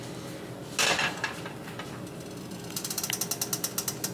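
Butter and garlic sizzling in a frying pan, with one short loud burst about a second in. In the last second and a half a fast run of even clicks, about ten a second, sounds over the sizzle.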